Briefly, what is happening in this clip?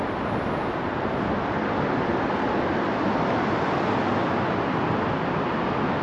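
Car driving through city traffic: steady road and tyre noise with surrounding traffic.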